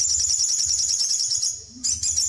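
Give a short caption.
Male olive-backed sunbird singing.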